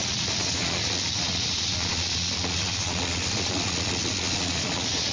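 Express passenger train running fast, heard from an open coach window: a steady rumble of the wheels on the rails under a loud rush of wind.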